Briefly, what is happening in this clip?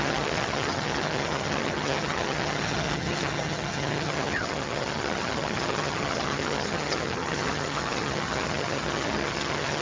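Floodwater running in a shallow sheet over the edge of a paved road, a steady rushing hiss of flowing water.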